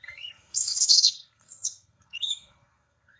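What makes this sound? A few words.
baby monkey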